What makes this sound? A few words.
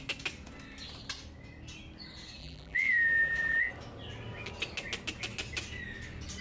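shama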